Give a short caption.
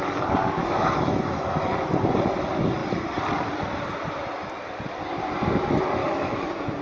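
Helicopter flying a load of cut Christmas trees slung on a line beneath it, its rotor and engine noise rising and falling in several louder swells as it moves over the hillside.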